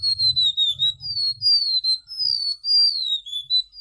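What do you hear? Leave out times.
Golden-bellied gerygone (remetuk laut) singing: a run of high, clear whistled notes, each sliding down in pitch.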